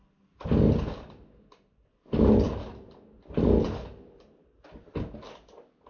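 Husqvarna 40 two-stroke chainsaw's recoil starter cord pulled three times, about a second and a half apart, each a short loud rasp that fades; the engine does not catch. Lighter clicks and knocks of handling the saw follow.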